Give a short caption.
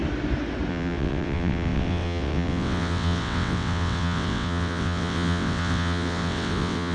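Boeing 777-300 jet engines running at taxi power as the airliner taxis in.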